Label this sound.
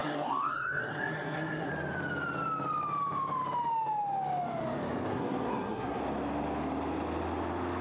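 fire engine siren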